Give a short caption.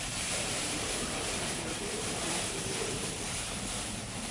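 High-pressure spray from a touchless automatic car wash hitting a cargo van's metal body, heard from inside the empty van.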